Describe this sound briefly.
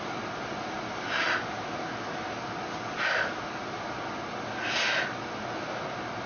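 A woman breathing hard while doing dumbbell chest presses.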